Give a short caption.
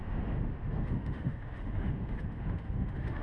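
Mountain bike rolling fast over a loose, stony dirt track: a steady low rumble of tyres on gravel with wind buffeting the chest-mounted camera's microphone, and scattered small clicks and rattles from stones and the bike.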